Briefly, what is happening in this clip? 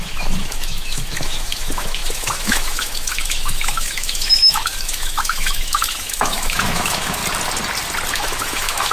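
Soak water draining out of a trailer load of rice seed through a bottom outlet valve and hose, trickling and splashing onto the ground as the seed is drained after its soak.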